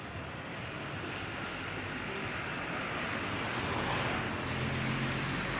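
A road vehicle passing by: its noise swells steadily over several seconds, with a low engine hum coming in and peaking near the end.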